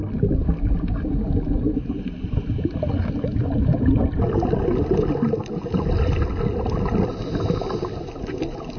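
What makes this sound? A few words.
underwater water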